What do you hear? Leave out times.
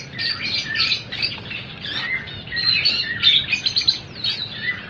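A flock of caged Java sparrows chirping continuously, many short calls overlapping, with a few light knocks among them.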